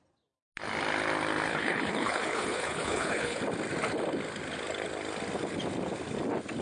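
A small propeller aircraft engine running steadily. It starts abruptly about half a second in.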